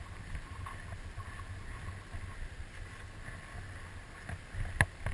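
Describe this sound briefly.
Mountain bike ridden down a dry dirt singletrack: tyres rolling over dirt and loose stones with a steady low rumble and hiss. A few sharp clacks from the bike over bumps.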